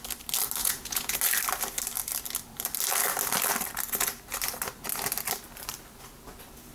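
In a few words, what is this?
card pack wrapper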